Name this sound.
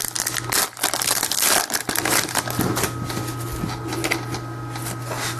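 card pack wrapper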